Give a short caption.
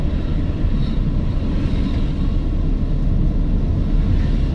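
Steady low rumble of a small manual car's engine and tyres heard from inside the cabin while driving in traffic, with a few short faint clicks.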